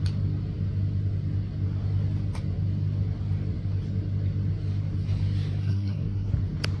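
A steady low hum, with a few faint clicks and knocks from plastic toy monster trucks being handled on a carpet; the sharpest click comes near the end.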